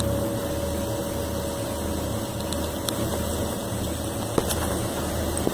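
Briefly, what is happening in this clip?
Steady hum of an EK-XTOP Revo Dual D5 water-cooling pump and the old power supply running it, circulating coolant through a freshly filled loop to bleed out air during leak testing.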